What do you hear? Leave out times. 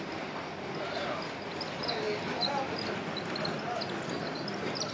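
Ride noise inside a vintage electric trolley car in motion: a steady running rumble with indistinct voices of other riders.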